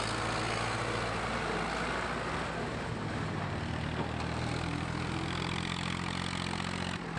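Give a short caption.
Tractor diesel engines running, with the revs rising and falling.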